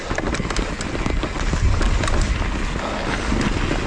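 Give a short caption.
Wind buffeting the microphone: a low, uneven rumble that swells and fades over a steady rushing noise.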